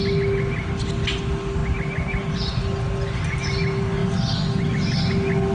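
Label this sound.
bird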